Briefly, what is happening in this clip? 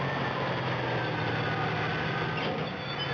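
Caterpillar 657E wheel-tractor scrapers' diesel engines running under load, the pitch climbing and holding.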